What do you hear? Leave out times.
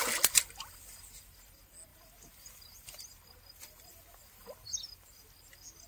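A hooked fish splashing at the surface as it is drawn in on a hand line.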